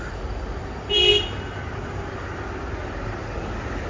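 A short, high vehicle-horn toot about a second in, over a steady low rumble.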